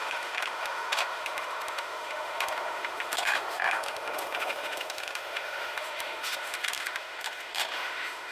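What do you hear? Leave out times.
Steel bracket and an angle grinder being handled and fitted together on a wooden table.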